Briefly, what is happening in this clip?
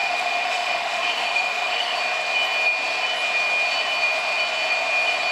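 O-gauge model freight train running on the layout's track, a steady rolling rumble of wheels and motors with a steady high-pitched whine over it.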